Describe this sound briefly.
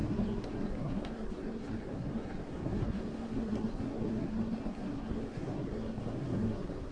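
Fire-fighting vehicle's engine running steadily with a loud cab rumble while driving, heard from inside the cab, with occasional faint ticks.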